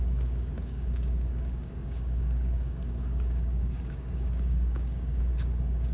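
A steady low hum, with faint scattered clicks of trading cards being flipped through by hand.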